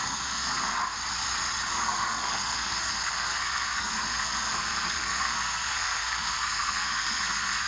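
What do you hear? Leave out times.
Abrasive media-blasting nozzle firing grit against the bare sheet-metal front of a Mk1 Ford Transit van.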